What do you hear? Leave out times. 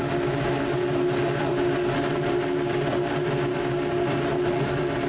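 Cremation furnace running with its door open: the steady roar of the burner flames and combustion-air blower, with a constant mechanical hum underneath.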